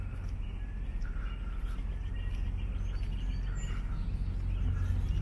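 Small birds chirping now and then over a steady low hum.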